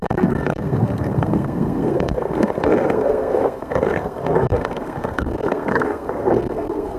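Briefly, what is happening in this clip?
Muffled underwater sloshing and gurgling of water heard through a camera held just below the surface.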